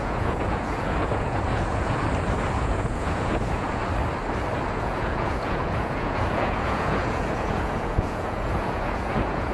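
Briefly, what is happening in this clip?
Steady rush of wind over the microphone and road noise while riding a bicycle.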